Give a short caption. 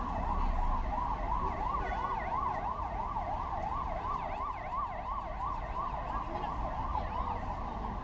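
Emergency vehicle siren sounding continuously in a fast up-and-down yelp.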